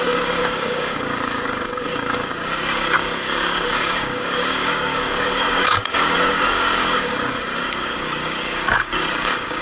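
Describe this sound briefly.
Enduro motorcycle engine running as the bike is ridden off-road, revs rising and falling with the throttle.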